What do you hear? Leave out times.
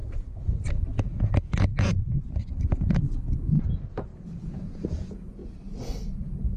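Low rumble of wind and water around a small fishing boat, with scattered clicks and knocks from gear being handled on deck.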